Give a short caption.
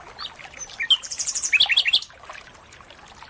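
Common nightingale singing.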